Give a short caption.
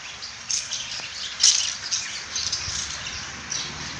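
Outdoor ambience with birds chirping and a few sharp clicks or crunches.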